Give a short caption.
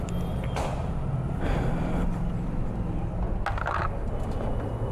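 An engine running at idle, with scattered clicks and knocks over it.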